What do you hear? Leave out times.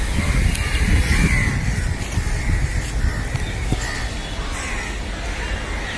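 Crows cawing a few times over a steady low rumble.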